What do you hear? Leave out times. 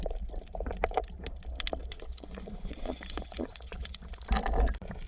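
Water splashing and gurgling around a camera held at and under the surface while golden retrievers swim, with many sharp knocks and a strong low rumble.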